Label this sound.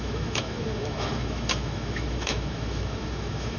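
trading cards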